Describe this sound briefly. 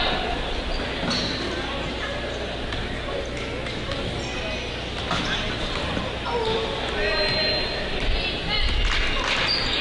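Basketball dribbled repeatedly on a hardwood court, the bounces echoing in a large gym over a steady murmur of crowd and player voices, with a few short high squeaks of sneakers on the floor.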